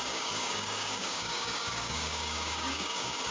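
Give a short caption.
Handheld hair dryer running steadily, blowing on a freshly shampooed kitten's fur.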